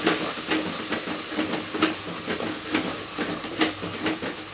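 A spatula stirring and scraping a sizzling onion-tomato masala in a clay pot, about three quick scrapes a second over a steady hiss of frying, as the spice powder is sautéed into the base.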